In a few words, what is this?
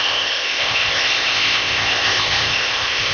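hand mixer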